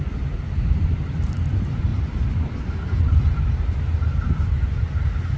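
Two diesel-electric locomotives running with a steady, deep engine rumble as they haul a passenger train slowly past, with a faint thin whine above it.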